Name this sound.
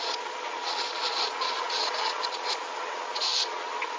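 pen nib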